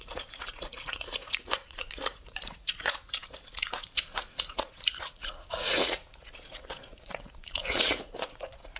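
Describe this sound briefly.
A mouth chewing and slurping spicy noodles: continuous wet chewing clicks, with about seven longer, stronger slurps spread through.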